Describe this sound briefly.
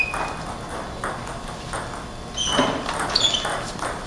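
Table tennis ball hit by paddles and bouncing on a Cornilleau 740 table.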